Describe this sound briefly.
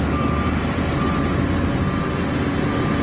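Shantui DH17 crawler bulldozer's diesel engine running steadily under load while pushing earth.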